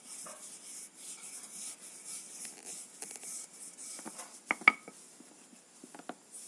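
Rolling pin working a stuffed puran poli dough over a floured steel plate: soft, repeated rubbing strokes back and forth. A couple of sharp clicks stand out a little under five seconds in.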